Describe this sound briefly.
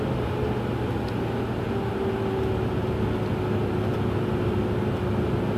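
Iveco Crossway LE CNG bus's natural-gas engine idling at a standstill.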